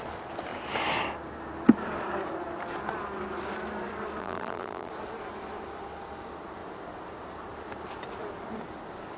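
Honeybees buzzing faintly around an open hive, over a steady, high, pulsing chirp of crickets. A single sharp click about one and a half seconds in.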